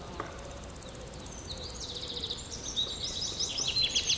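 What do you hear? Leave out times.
Birdsong.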